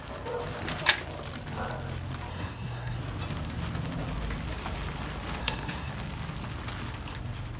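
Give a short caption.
Soil being scratched and broken away from a bonsai root ball, a crumbly, crackling scraping with a few sharp knocks, over a steady low hum.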